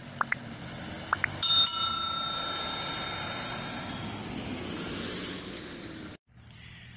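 A stopped motorcycle's engine idling steadily. About a second in, a couple of quick sharp strikes give a bright, bell-like metallic ring that dies away over two to three seconds. The sound cuts out for an instant near the end.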